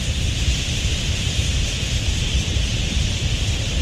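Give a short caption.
A huge flock of wild budgerigars in flight: thousands of birds' chirruping merges into one steady, dense, high wash of chatter, with a low rumble beneath it.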